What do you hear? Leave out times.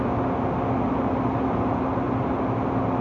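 Steady drone of drilling rig machinery on the rig floor: a continuous hum at one constant pitch.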